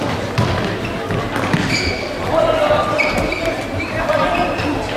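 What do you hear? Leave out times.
An indoor football being kicked and bouncing on a sports-hall floor, a few sharp thuds that echo in the large hall.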